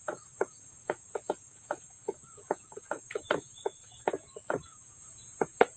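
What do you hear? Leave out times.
A stick knocking and sloshing inside a plastic knapsack sprayer tank as the herbicide and water mix is stirred.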